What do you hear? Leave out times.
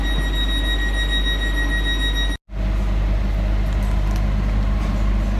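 Steady low rumble and hum of a passenger train carriage's interior.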